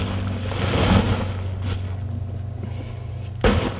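Loose earth being scooped and dropped into a woven plastic sack, a rustling scrape about a second in, then a single sharp strike of a pick into the soil near the end. A steady low hum runs underneath.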